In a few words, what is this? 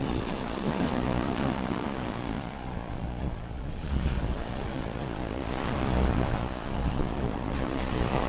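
ocean waves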